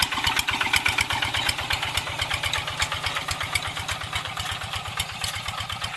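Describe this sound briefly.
Hand tractor's single-cylinder diesel engine running steadily with a rapid, even chugging beat.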